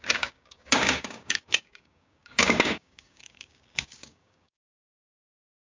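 Small plastic and metal parts of a die-cast toy truck handled and taken apart: a run of short clicks, snaps and scraping rustles in separate bursts, stopping about four and a half seconds in.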